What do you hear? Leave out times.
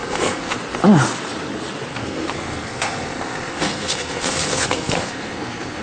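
Kitchen clatter.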